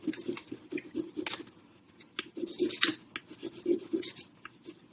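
Colored pencil scribbling on a sheet of paper on a wooden table: a quick, steady run of short scratchy back-and-forth strokes as a paper corner is coloured in.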